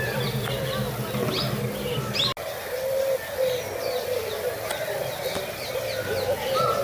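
Mixed calls of many birds in a bird park: a low wavering call repeating throughout, over short high chirps. The sound breaks off for an instant a little under two and a half seconds in.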